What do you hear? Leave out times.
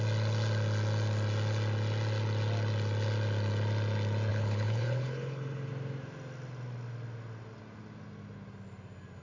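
Case IH 1455 tractor's diesel engine under full load pulling a sled: a steady heavy drone that builds slightly in loudness.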